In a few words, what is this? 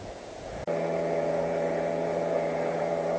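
hum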